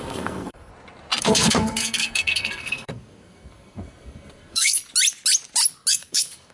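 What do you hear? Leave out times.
A car tyre rolling over objects one after another: bananas squashed first.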